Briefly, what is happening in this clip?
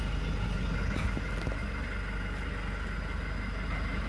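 Old truck's diesel engine running steadily.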